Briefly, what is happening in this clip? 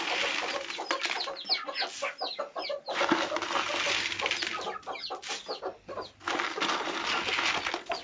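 Domestic chickens clucking and chirping, many short calls in quick succession while feeding on scattered corn, with several short bursts of rustling.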